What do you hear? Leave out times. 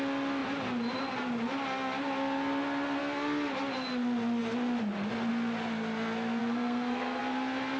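Four-cylinder rally car engine heard from inside the cockpit at high revs, its pitch climbing slowly through each gear and dropping sharply at the gear changes several times.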